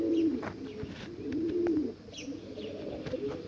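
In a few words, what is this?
pigeon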